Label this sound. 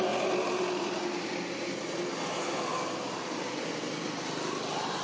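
engine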